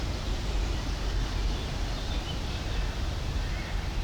09:27 Berlin, Buch, Mittelbruch / Torfstich 1 - pond, wetland ambience
Reed Warbler (Drosselrohrsänger) and Cuckoo (Kuckuck) among others, wind in reed, Sunday morning church bells